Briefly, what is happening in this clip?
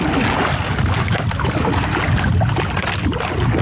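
Wind on the microphone and water slapping against the hull of an outrigger fishing boat while a gill net is hauled aboard by hand, with many short knocks and rustles from the net and boat scattered throughout.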